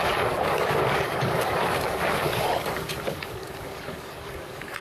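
Gusty force 5 to 6 wind buffeting the microphone, with the rush and splash of water around a small sailing boat. The wind noise eases over the last couple of seconds.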